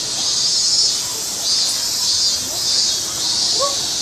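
Chorus of insects: a steady high-pitched buzzing that swells and fades about every three-quarters of a second.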